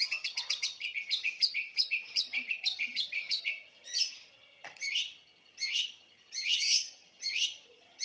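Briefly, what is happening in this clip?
Long-tailed shrike (cendet) singing long, loud runs of rapid high chirps, including sparrow-like chirps that mimic the Eurasian tree sparrow. The notes come in dense unbroken strings for most of the time.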